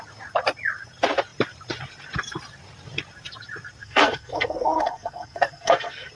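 A chicken clucking, mixed with a few sharp knocks and rustles of bags being handled; the clucking is clearest a little past the middle.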